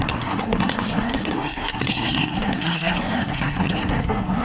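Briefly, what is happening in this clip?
Giant honey bees (Apis dorsata) buzzing in a swarm close around the microphone, many wavering pitches at once: the colony disturbed as its comb is harvested. Frequent sharp clicks and knocks of handling run through it.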